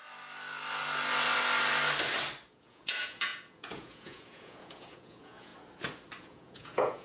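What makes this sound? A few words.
jigsaw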